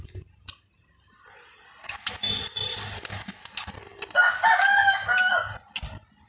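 A rooster crowing once, a held call of about a second and a half starting about four and a half seconds in, the loudest sound here. Before it, close chewing and crunching of raw greens and rice.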